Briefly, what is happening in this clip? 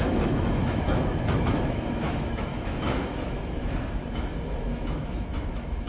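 A train running past, its wheels clicking over the rail joints above a steady rumble.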